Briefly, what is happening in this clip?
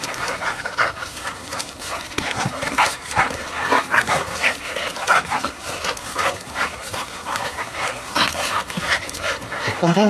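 Dogs panting hard while tugging and scuffling over a flirt pole lure, with frequent short knocks and scuffs.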